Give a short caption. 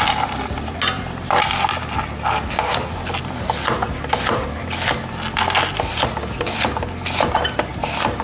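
Chef's knife chopping cucumber on a plastic cutting board.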